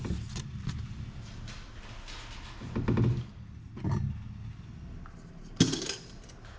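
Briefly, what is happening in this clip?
Kitchen clatter as cabinet doors are opened and dishes are handled at the counter: a string of knocks and clinks.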